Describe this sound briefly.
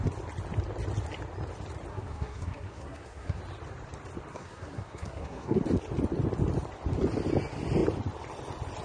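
Wind rumbling on a phone microphone outdoors.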